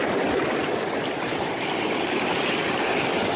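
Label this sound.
ocean surf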